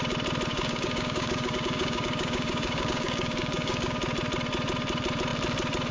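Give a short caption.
Husqvarna 300 TE's single-cylinder two-stroke engine running under changing throttle.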